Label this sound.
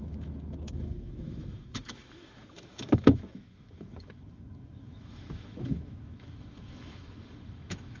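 car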